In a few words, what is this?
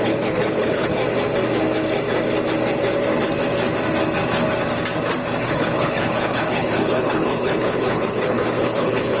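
metal lathe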